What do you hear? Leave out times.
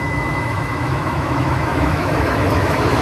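Škoda 26T low-floor electric tram approaching and pulling into a stop, its running noise growing steadily louder. A thin high whine runs throughout and slides down in pitch as the tram slows.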